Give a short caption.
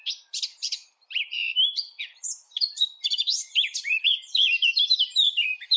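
Small songbirds singing in a masteran, a recording played to teach caged songbirds.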